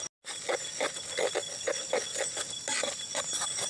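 Irregular knocks and clinks of a metal camp pot and its wire bail handle as the boiling rice pot is lowered over the campfire and stirred, about three or four knocks a second for a few seconds.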